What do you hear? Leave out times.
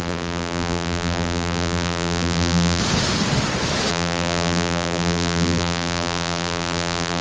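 Steady rain falling, with low rolling rumbles of thunder.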